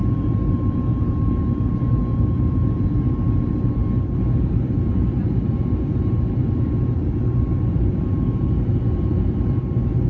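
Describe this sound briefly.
Steady jet engine and airflow noise heard inside the cabin of a Boeing 737 MAX 8-200 with CFM LEAP-1B engines: a low, even rumble with a faint steady whine above it.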